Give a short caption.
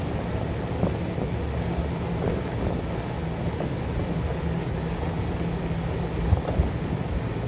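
Bicycle ride picked up by a bike-mounted camera: steady wind and road rumble.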